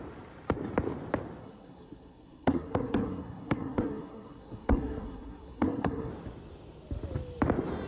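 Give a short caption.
Aerial firework shells bursting.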